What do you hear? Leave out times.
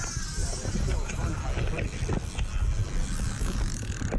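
Heavy wind and handling rumble on a handheld camera's microphone, with scattered knocks and clicks as the camera is moved about and gripped.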